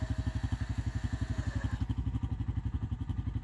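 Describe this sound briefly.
ATV engine idling steadily.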